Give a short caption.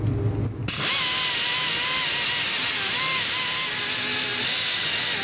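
A hand-held rotary tool with an abrasive wheel grinding heavy rust off the ignition ground contact points of a Tecumseh small engine.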